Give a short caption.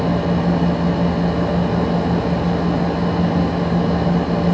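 A small machine running with a steady low hum that does not change.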